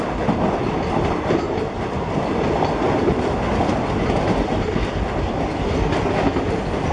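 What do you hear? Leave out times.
Indian Railways passenger coaches passing close by at speed: a loud, steady rush of running noise with a rapid clatter of wheels over the rail joints.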